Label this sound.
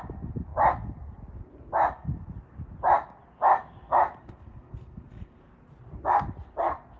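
dog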